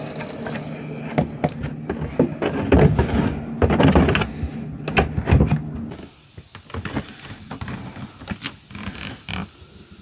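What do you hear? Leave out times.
Handling noises of a wooden strip and a thin flashing plate being moved and fitted against a door frame: scattered knocks, taps and scrapes.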